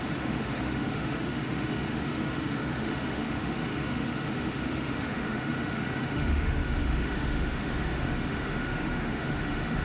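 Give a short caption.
Steady hum of machinery in an IMAX 70mm film projection booth.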